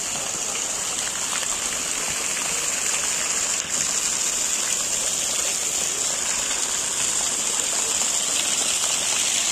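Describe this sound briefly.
Swimming-pool deck water jets spraying in arcs and splashing steadily onto the pool's surface, a constant hiss of falling water.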